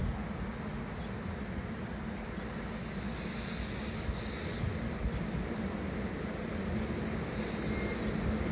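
SEPTA Silverliner IV electric multiple-unit commuter train approaching along the track with a steady low rumble and hum. A high hiss comes in twice, around the middle and near the end.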